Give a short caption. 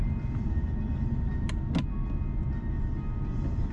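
Steady low rumble of an Airbus A350-900 taxiing, heard inside the cabin: its Rolls-Royce Trent XWB engines at idle and the wheels rolling.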